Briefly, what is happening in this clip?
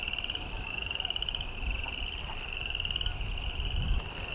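Frogs calling.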